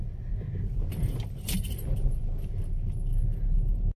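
Car cabin noise while driving slowly: a steady low engine and road rumble, with light metallic jingling and clinks about a second in. The sound cuts off abruptly just before the end.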